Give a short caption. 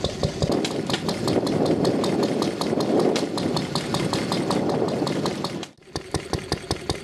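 Vintage stationary engines running one after another, each with a steady, regular beat of firing strokes and sharp knocks here and there in the first part.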